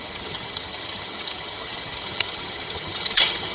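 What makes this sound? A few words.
bees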